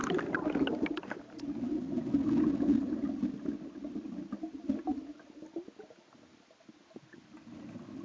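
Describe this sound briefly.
Scuba exhaust bubbles heard underwater: two long, low, rumbling exhalations bubbling past the camera.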